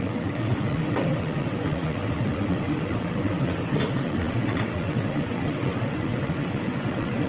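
Hot oil sizzling steadily in a steel kadai as deep-fried yam fries are lifted out with a perforated steel skimmer, over a low steady hum. There are a few faint clinks of the skimmer against metal.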